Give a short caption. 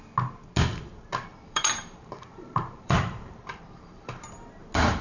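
Kitchen utensils and dishes knocking and clinking on a counter during food preparation, a string of separate sharp clicks.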